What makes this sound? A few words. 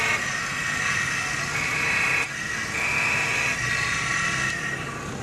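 key cutting machine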